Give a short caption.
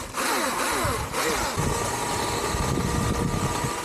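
Husqvarna electric chainsaw running as it cuts branches.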